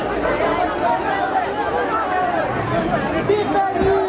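Crowd of men, many voices talking and shouting over one another at once, loud and continuous as the crowd jostles.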